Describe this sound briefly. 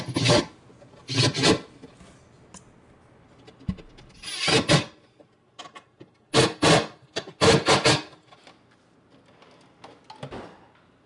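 Cordless drill running in a series of short bursts with pauses between, drilling and driving screws into a wooden drawer front to mount a drawer pull.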